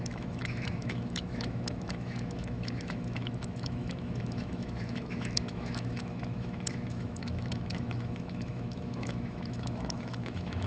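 Young cat lapping watered-down churu from a plastic bowl: quick wet tongue clicks, several a second and irregular, over a steady low hum.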